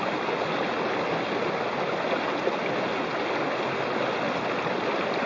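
Small hill stream running and splashing over stones close to the microphone: a steady rush of water.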